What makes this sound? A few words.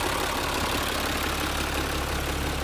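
diesel engine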